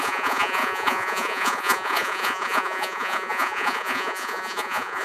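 A roomful of people applauding: a dense, steady clatter of many hands clapping.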